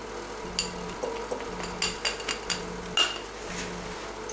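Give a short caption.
A spoon clinking against a small glass dish as sweetcorn is scraped out into a glass bowl: a run of light sharp taps.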